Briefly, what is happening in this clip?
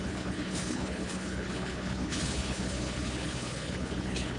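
CNC pool cue lathe running with a steady motor hum and a few sharp clicks.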